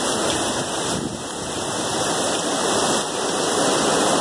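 Hurricane-force wind and heavy rain: a steady rushing of wind through trees and driving rain. It eases slightly about a second in, then builds again.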